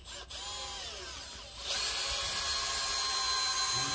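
Makita DHP486 18 V brushless cordless drill/driver starts about two seconds in and runs under load with a steady, even whine as it drives a 20 cm Torx T40 screw into a pine beam.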